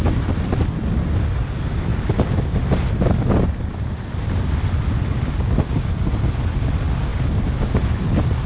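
Loud wind buffeting the microphone of a bicycle-mounted camera descending at high speed: a deep, rumbling roar with irregular gusts.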